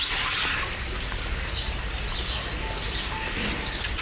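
Small birds chirping over and over in short, quick, falling chirps over a low steady hum. Near the end, the handle of a glass patio door clicks twice.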